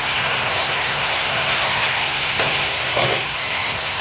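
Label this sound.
sizzling wok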